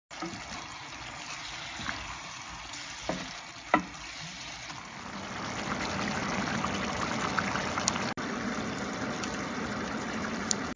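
Grated beet sauté (podzharka) sizzling in a pan as it is stirred with a wooden spatula, with two sharp knocks of the utensil about three seconds in. After a brief break near the end, a pot of broth bubbling at the boil as the sauté is spooned into it.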